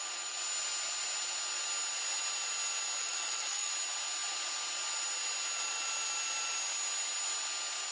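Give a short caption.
Electric drill clamped to a workbench, running steadily at speed with a wire wheel brush in its chuck, a coin's edge held to the spinning bristles to take off the burr; a steady high whine sits over the brushing hiss.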